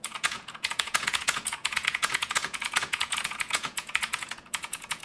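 Fast typing on a Motospeed CK101 mechanical keyboard with clicky Outemu blue switches: an uneven stream of sharp clicks, many keystrokes a second.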